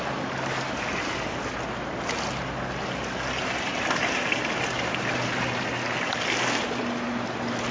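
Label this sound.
waves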